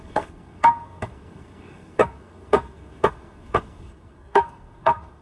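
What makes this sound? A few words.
wood knocking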